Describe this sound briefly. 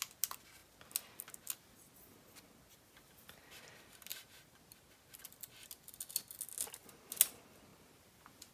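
Masking tape being pressed and smoothed onto a plastic model aircraft's nose with tweezers: faint scattered clicks and crinkles.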